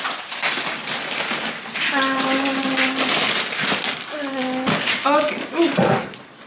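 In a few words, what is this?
voice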